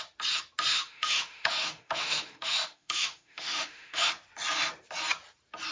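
Hand-held curved card scraper drawn in quick, even strokes along a shaped wooden table leg, scraping about two to three times a second as it smooths out the curve.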